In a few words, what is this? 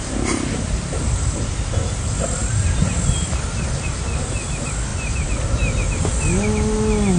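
hyena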